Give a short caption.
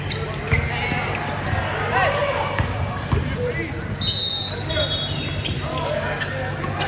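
Basketball being dribbled and bounced on a hardwood gym floor during live play, mixed with players and spectators calling out in a large, echoing gym, over a steady low hum.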